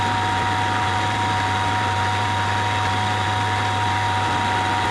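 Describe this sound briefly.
Hafco AL-336 geared-head metal lathe running.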